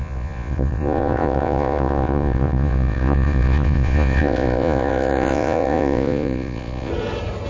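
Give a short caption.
CN GE ES44AC diesel locomotive sounds its multi-tone air horn in two blasts over the low rumble of its engine.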